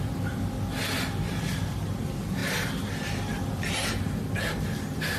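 A man breathing hard during hex trap bar deadlifts: short, sharp gasping breaths about once a second, over a steady low room hum.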